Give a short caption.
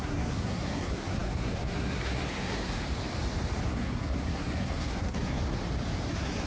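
Sea surf breaking and washing up a sandy beach, with wind buffeting the microphone.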